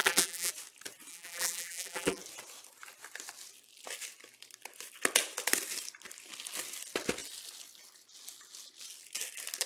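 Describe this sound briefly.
Plastic wrapping on sealed trading-card boxes crinkling and tearing in irregular bursts as it is ripped open and handled.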